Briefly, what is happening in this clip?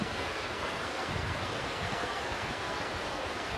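A steady, even outdoor rushing noise with no voice over it.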